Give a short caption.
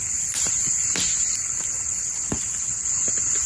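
Steady, high-pitched chorus of insects in the woods, with sharp cracks and pops from a burning wood campfire at irregular intervals.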